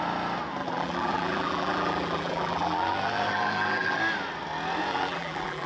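Handheld leaf blower running, its pitch rising and falling as it is revved up and down, with a drop about four and a half seconds in.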